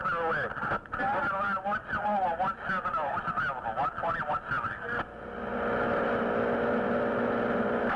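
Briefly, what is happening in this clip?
Fire department two-way radio traffic: clipped, narrow-band voices over the dispatch channel, too garbled to make out.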